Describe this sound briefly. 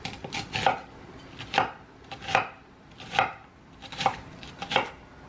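Chef's knife chopping vegetables on a wooden cutting board.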